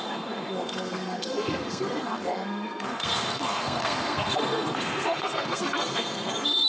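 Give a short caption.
Volleyballs thumping and bouncing on a sports-hall court, with voices and chatter echoing in the large hall.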